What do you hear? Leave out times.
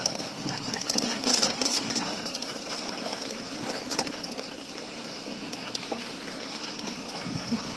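Mountain bike rolling over a dry dirt and gravel trail: tyres crunching.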